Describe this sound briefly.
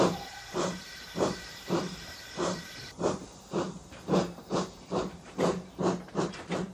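Steam locomotive starting away with its train.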